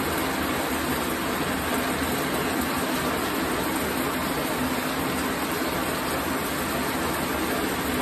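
A shower running: a steady, unbroken hiss of falling water.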